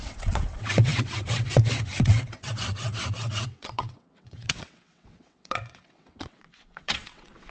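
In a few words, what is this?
hand saw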